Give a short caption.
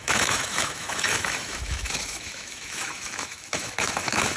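Cherimoya leaves being stripped off the branches by hand.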